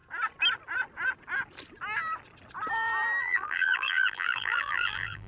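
Animal calls: a rapid string of short calls, about four a second, followed by denser overlapping longer calls that stop shortly before the end.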